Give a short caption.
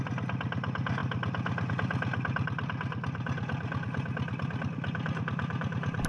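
Single-cylinder Kubota diesel engine of a Quick G3000 Zeva two-wheel hand tractor running steadily while it pulls a harrow through a flooded rice paddy.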